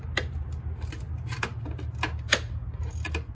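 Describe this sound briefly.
Irregular small metal clicks and clinks from hands working on the scooter's front fork hardware, over a steady low hum.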